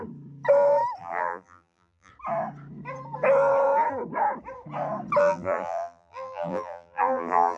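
American foxhounds baying on game in a rapid string of loud, howling calls, some short and some drawn out for about a second.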